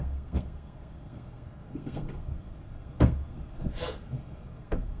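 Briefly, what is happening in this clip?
A few dull knocks and bumps from someone moving about close to a webcam microphone.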